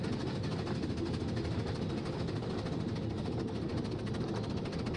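Steady low rumble of a 15-inch-gauge steam train running along the line, heard from an open carriage.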